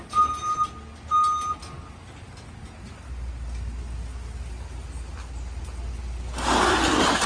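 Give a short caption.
Small Ford split-body garbage truck's engine running as it drives and backs up.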